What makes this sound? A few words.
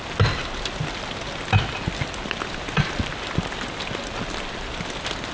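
rain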